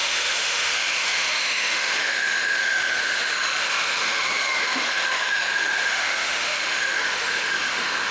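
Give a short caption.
A corded circular saw cutting plywood.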